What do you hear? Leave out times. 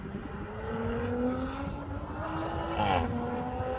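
Audi RS4's twin-turbo V6 accelerating hard past and away up the hill, its pitch climbing through each gear and dropping at several upshifts. Wind buffets the microphone.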